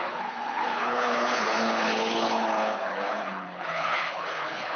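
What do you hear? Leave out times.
Mazda FD RX-7 drift car's twin-rotor rotary engine revving hard, its pitch swinging up and down as the throttle is worked, with tyres squealing in screeching stretches while the car slides. The sound changes abruptly several times.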